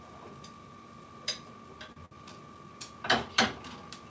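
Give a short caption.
Long cooking chopsticks clicking and tapping against a small rectangular tamagoyaki pan as egg for dashimaki tamago is worked in it, in irregular clusters of sharp taps.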